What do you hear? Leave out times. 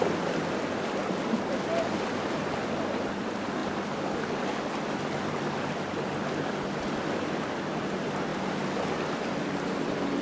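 Steady rushing of waves and moving water.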